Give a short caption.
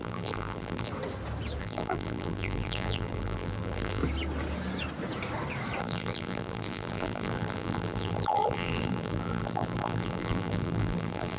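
Chickens clucking intermittently in the background: scattered short calls.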